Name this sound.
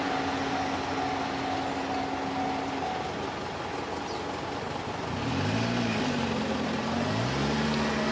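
level crossing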